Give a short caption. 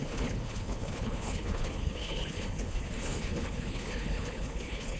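Truck engine and road noise heard from inside the cab as the truck slows.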